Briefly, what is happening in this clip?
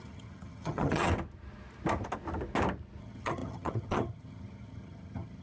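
Black plastic wheelie bin lid being opened and handled: a string of hollow plastic knocks and clatters.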